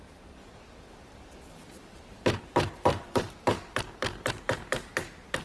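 A wooden baton striking the spine of a bushcraft knife to drive it down through a small round of wood, splitting it. About a dozen sharp knocks come about three a second from about two seconds in, loudest at first and growing fainter, with one more near the end.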